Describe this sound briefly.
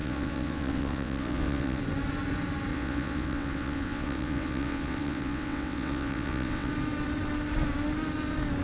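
Brushless motors and three-blade 6-inch propellers of a small quadcopter running on a 3S battery in flight, a loud steady buzzing whine.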